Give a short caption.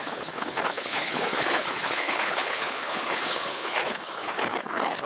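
Airbus A320-214 jet airliner with CFM56 turbofans passing low overhead on final approach.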